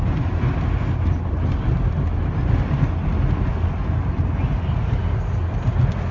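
Steady low rumble of a vehicle driving at speed, engine and tyre noise heard from inside the cabin.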